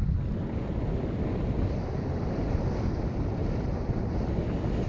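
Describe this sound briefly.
Wind rushing over the camera's microphone during a paraglider flight.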